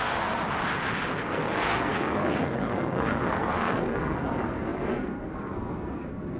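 Jet engine roar from a NASA F/A-18 climbing away after takeoff, a steady rushing noise with a crackly edge. The high hiss thins out over the last couple of seconds as the jet pulls away.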